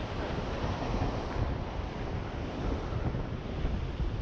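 Surf breaking against the pier below, a steady wash of waves and spray, with wind buffeting the microphone.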